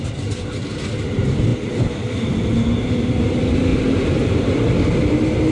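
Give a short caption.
JR 205 series electric commuter train pulling out and accelerating past, its traction motor whine rising steadily in pitch over wheel and rail rumble. The sound grows loud.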